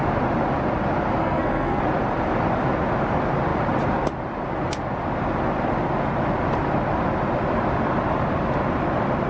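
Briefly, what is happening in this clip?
Steady cabin noise of a Boeing 777-300ER airliner in flight: an even rush of engine and airflow noise that runs on without change.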